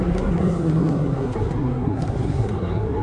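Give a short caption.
Cabin noise of a Mercedes E-Class W211 diesel driving.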